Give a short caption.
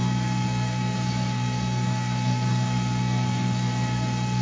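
Steady in-flight cabin noise of a Cirrus SR22 piston single: an even drone and hiss with a constant high whine.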